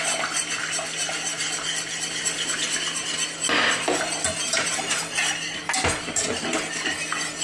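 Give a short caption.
Wire whisk rattling and scraping against the inside of a stainless steel saucepan as hot milk is whisked into a roux.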